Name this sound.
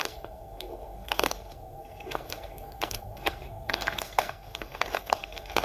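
plastic bag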